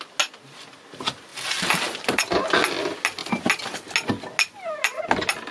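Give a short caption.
A blade tapped into a piece of wood on a cast-iron stove top to split kindling.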